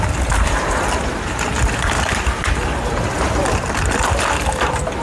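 Bicycle rolling over a rough concrete alley: a steady low rumble from the tyres, with scattered rattles and clicks from the bike, the sharpest two a little over two seconds in.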